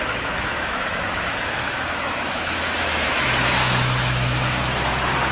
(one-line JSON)
{"title": "via S. Maria, Parabiago, traffico in via S. Maria", "date": "2007-09-15 16:16:00", "description": "traffico in via S. Maria (settembre 2007)", "latitude": "45.56", "longitude": "8.95", "altitude": "182", "timezone": "Europe/Rome"}